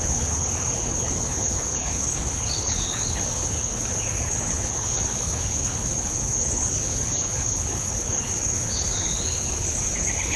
Owl Creek Trail, Queeny Park, St. Louis, Missouri, USA - Under the Pawpaw
Evening recording in a pawpaw patch adjacent to the Owl Creek Trail
Missouri, United States